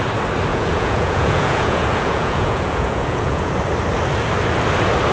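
Lake waves breaking on a sandy beach and against a rock jetty in a steady wash of surf, with wind gusting over the microphone.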